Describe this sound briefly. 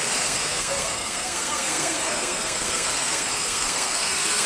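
Heavy monsoon rain and floodwater rushing through a street: a steady, loud rushing noise that stays even throughout.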